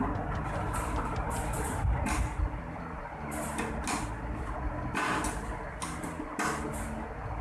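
A screwdriver working the side screws and the metal hot-air gun holder being fitted to a rework station's metal case: a few sharp clicks and knocks with light scraping, the loudest a little after four and a half seconds in.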